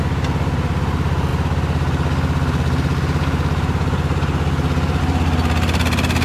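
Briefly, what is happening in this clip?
Mini excavator's diesel engine running steadily, its noise swelling and easing in stretches as the machine digs.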